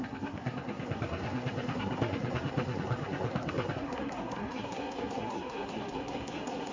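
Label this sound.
boat engine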